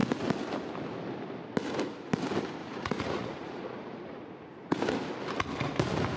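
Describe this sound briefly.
Aerial fireworks display: a dense, continuous barrage of bangs and crackling.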